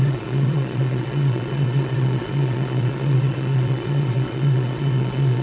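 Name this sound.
outboard motor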